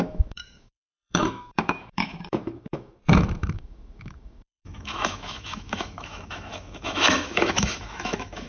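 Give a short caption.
Handling sounds.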